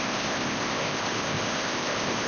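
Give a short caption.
Steady, even rush of running water with no change in level.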